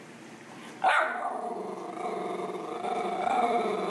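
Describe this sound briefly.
A schnauzer begging for food.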